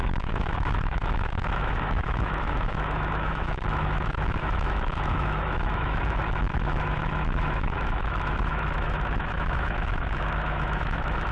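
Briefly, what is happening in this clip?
1997 Massey Ferguson 6170's 6.0-litre six-cylinder diesel engine running steadily under load, pulling a two-furrow reversible plough through stubble.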